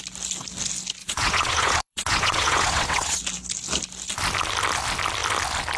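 Shallow muddy water sloshing and trickling with small wet splashes, in short pieces broken by two brief silences.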